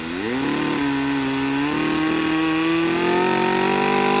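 IEL Super Twin chainsaw's two-stroke engine revving up from idle in about the first second, then running at full throttle under load as it cuts into a large log. Its pitch climbs slowly through the cut.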